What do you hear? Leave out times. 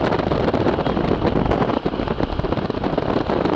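Strong wind buffeting a camera microphone: loud, rough noise that keeps surging and easing with the gusts.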